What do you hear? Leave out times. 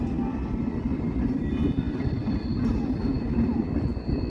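An ICE high-speed train rolling slowly over the station tracks, with a steady rumble of wheels on rail. Thin high wheel squeals come and go throughout.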